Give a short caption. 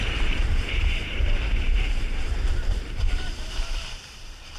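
Skis hissing and scraping over firm snow on a fast downhill run, with wind buffeting the camera's microphone as a low rumble.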